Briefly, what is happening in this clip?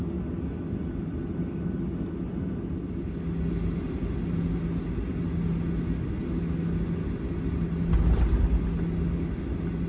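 Cabin noise of a Boeing 737-800 taxiing, heard at the window seat: a steady low rumble and hum from its CFM56 engines at taxi power and the airframe rolling along the taxiway.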